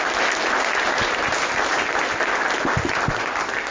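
Audience applauding: a dense, steady clapping that dies away right at the end.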